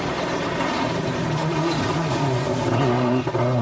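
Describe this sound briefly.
Subaru Impreza WRC rally car's turbocharged flat-four engine revving hard on a stage run.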